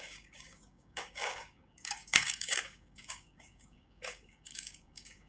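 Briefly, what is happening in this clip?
Plastic bag and paper crinkling and rustling in short irregular bursts as they are pushed into a cardboard box.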